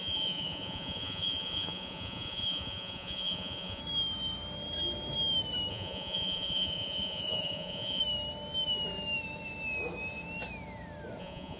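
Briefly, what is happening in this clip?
High-speed dental air-turbine handpiece with a diamond bur whining at a high pitch, the pitch dipping briefly over and over as the bur cuts into the typodont abutment tooth to deepen the preparation.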